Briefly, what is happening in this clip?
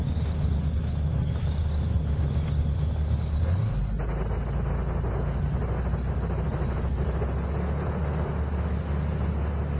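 Motor Falke motor glider's piston engine heard from inside the cockpit.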